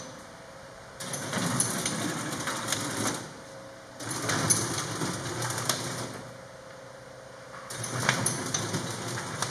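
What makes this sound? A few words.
booklet maker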